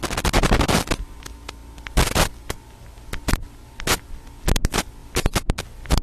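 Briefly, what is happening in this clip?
Microphone distortion and interference: a steady mains hum under crackling bursts of static.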